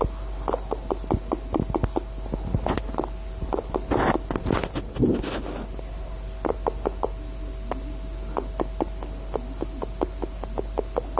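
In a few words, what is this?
baby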